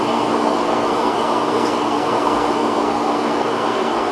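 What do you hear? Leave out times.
Steady, fan-like whooshing of a running machine that moves air, with a faint low hum in it.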